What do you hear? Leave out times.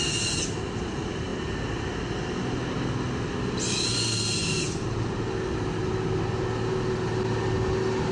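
Hino heavy truck's diesel engine running in a steady drone as it pulls a loaded container slowly past at close range.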